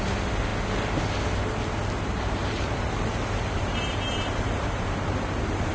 Recorded on the hotel roof in Shenzhen, China. October 2016.
ZOOM H2n MS mode. Sorry for some wind.